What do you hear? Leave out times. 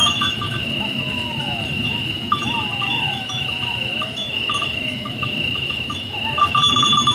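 Distant howling and yipping, many overlapping rising and falling wails, from wild animals that the recordist names as jackals and hyenas, over a steady chirping of crickets.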